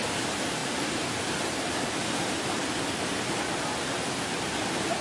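Muddy floodwater rushing over a road in a steady torrent.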